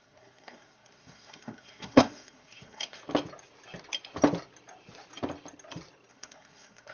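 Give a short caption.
Irregular metallic clicks and clinks from a handheld hydraulic battery-cable crimper being handled and worked, its steel die head and pump handle knocking and clicking, some in quick runs of clicks.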